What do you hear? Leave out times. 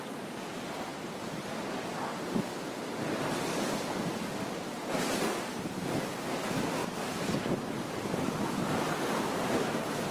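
Super typhoon winds at landfall with wind-driven rain.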